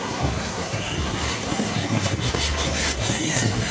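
Gulls calling, a laughing gull among them: scattered high calls, then a quick run of short arching calls in the second half. Surf and wind on the microphone run steadily underneath.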